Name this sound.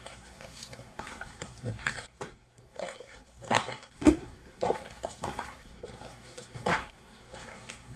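slime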